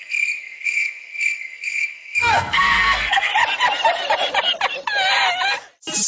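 A high, steady chirping tone that pulses about twice a second, like crickets, followed by a high-pitched voice with snickering, and near the end a brief rush of hiss.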